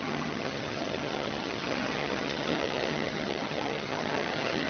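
Steady rush of moving water.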